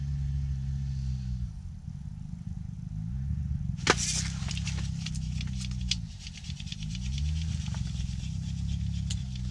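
A spinning reel being cranked to bring up a hooked fish, a fast run of fine clicks, over a steady low rumble. A single sharp clack about three and a half seconds in.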